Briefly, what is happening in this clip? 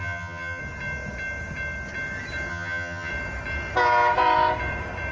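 Long freight train of boxcars rolling slowly past and away.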